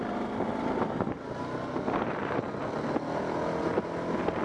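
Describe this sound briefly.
ATV engine running steadily while riding along a gravel track.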